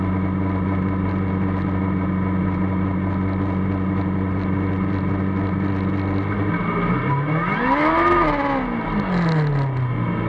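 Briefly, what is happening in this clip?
Formula Student race car's engine heard from the cockpit, running steadily at low revs as the car rolls slowly.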